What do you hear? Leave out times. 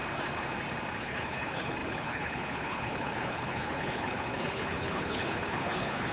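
City street traffic noise around an open-top double-decker tour bus.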